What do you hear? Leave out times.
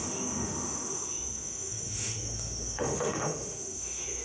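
Cabinet door brush sanding machine running with a steady high-pitched whine.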